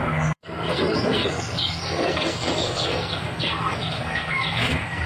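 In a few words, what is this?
fan, birds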